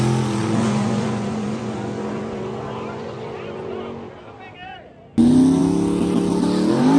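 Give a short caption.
Drag race cars launching hard off the starting line and pulling away down the strip.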